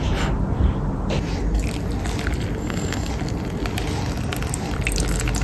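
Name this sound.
pouring water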